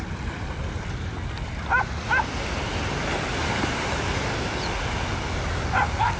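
Wind buffeting the microphone over steady ocean surf, with a dog barking twice about two seconds in and a few more short barks near the end.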